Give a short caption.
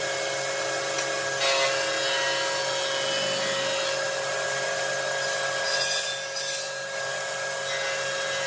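Table saw running with a steady hum, ripping wooden strips with a rasping noise several times.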